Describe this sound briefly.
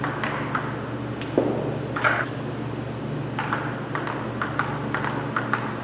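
Table tennis rally.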